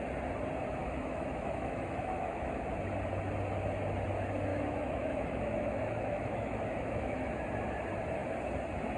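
FlowRider sheet-wave simulator running: a steady rush of water pumped up the ride surface, with a low rumble beneath it.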